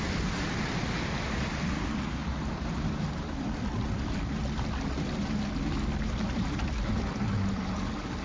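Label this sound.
outboard motor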